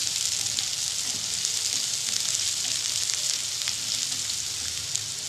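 Chopped onion sizzling in hot cooking oil in a nonstick frying pan as it softens: a steady hiss with small crackles, and a plastic spatula stirring it through the pan.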